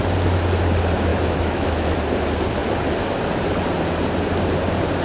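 Small stream running over rocks in a shallow riffle: a steady, even rush of water.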